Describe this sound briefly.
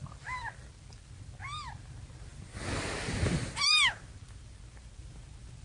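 Newborn kitten crying in thin, high mews: four short calls that rise and fall in pitch, the third the loudest. A brief rustle comes just before the loudest cry.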